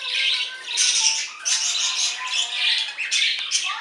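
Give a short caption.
Budgerigar calling: harsh, raspy calls repeated rapidly and almost without pause, mixed with a few softer rising-and-falling whistled notes.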